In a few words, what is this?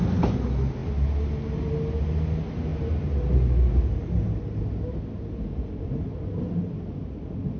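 train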